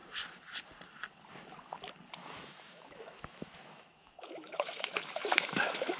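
Close splashing and sloshing of river water, sparse at first and busier from about four and a half seconds in.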